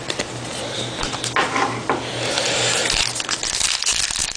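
Foil trading-card pack wrapper being crinkled and torn open by hand, a dense irregular crackling that grows busier and louder about two and a half seconds in.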